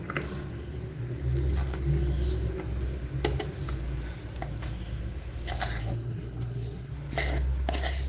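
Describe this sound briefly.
A spoon scraping thick cream out of a plastic tub, with soft squelches and scattered clicks as the spoon knocks the tub and clumps drop into the bowl, over a steady low hum.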